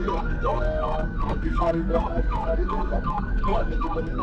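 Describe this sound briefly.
Ambulance siren in a fast yelp.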